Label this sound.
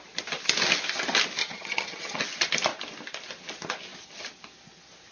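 paper bag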